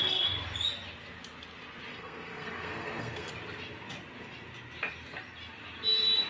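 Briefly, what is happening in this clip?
Motor traffic rumbling by.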